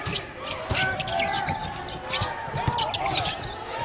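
Court sounds of college basketball play: a basketball being dribbled and sneakers squeaking in short, sharp chirps on the hardwood, heard fairly quietly with faint voices from the court.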